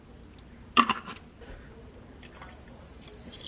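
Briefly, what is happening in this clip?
Thick salsa verde glugging and splatting out of an upturned glass bottle onto raw chicken in a slow cooker, in about half a dozen separate spurts.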